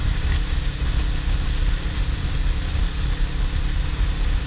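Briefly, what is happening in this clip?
Suzuki GS500E's air-cooled parallel-twin engine running under way, heard from the rider's seat over a steady rush of wind and road noise.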